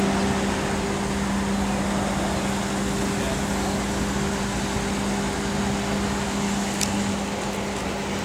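Police cars rolling slowly past in a procession, with a steady low hum and a brief click near the end.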